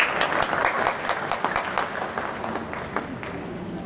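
Audience applause with loud, distinct hand claps close by, about five a second, that die away after about two seconds into faint clapping.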